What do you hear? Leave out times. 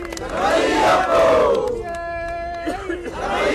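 Ayyappa devotees' namajapam, chanted as call and response. A single voice holds a long steady note, and the seated crowd answers loudly in unison.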